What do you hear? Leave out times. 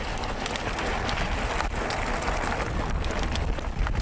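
A mountain bike rolling over a rough gravel track, with tyres crunching and a dense run of rattling clicks from the bike. A constant low rumble of wind buffets the microphone.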